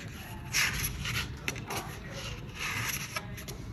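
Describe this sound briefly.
Pages of a small card-stock booklet being opened, turned and handled.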